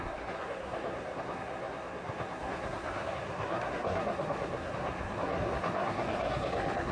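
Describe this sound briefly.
A steam tank locomotive hauling a train of coaches approaches and runs past.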